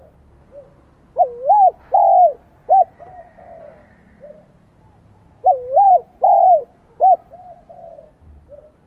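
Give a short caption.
Spotted dove cooing in its high 'giọng son' voice.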